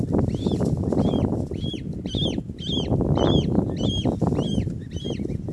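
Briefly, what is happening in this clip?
Newly hatched swan cygnets peeping.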